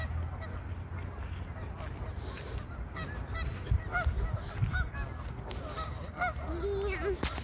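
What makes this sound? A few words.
goose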